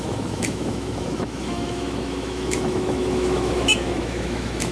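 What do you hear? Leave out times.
Honda XR150 motorcycle's single-cylinder four-stroke engine running steadily while riding, heard from the rider's seat.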